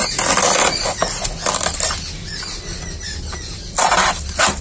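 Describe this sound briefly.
A knife sawing back and forth through a banana plant's soft, layered stem.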